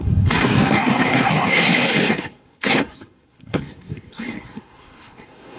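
Cordless drill spinning a 4½-inch hole saw through the ZIP System sheathing and wooden rim board. The cutting stops suddenly about two and a half seconds in as the saw breaks through, and a couple of sharp knocks follow.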